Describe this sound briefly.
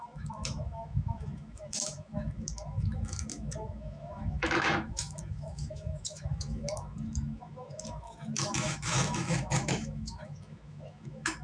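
Small hand tools working inside an opened iPad 2: irregular light clicks and taps on its casing and parts.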